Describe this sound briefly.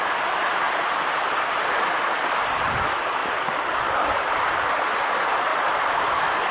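Steady rush of a waterfall's falling water, unbroken throughout, with a few faint low thumps here and there.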